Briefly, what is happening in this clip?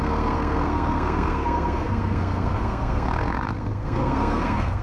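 On-board sound of a dirt bike being ridden along a rough, rutted forest trail: its engine running continuously as the throttle varies, with the bike clattering and knocking over ruts and stones.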